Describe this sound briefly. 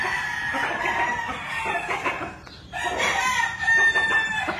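Many gamecock roosters crowing over one another.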